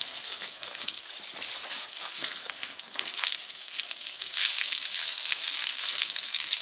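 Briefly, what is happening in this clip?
Water spraying from a garden hose onto a horse's wet coat and splattering on the concrete yard as the horse is hosed down.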